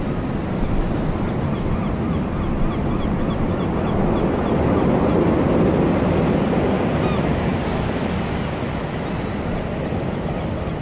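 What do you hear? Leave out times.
Ocean surf washing onto a beach, with wind buffeting the microphone.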